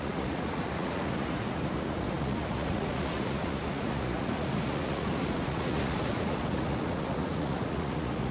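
Whitewater rapids rushing and breaking around a canoe: a steady, loud rush of churning water.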